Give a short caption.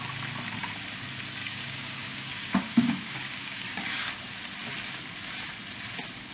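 Buffalo meat, onion rings and vegetables sizzling in a frying pan, stirred with a wooden spatula.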